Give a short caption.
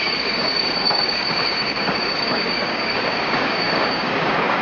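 InterCity coaches rolling past: a steady rumble with the clatter of wheels over rail joints.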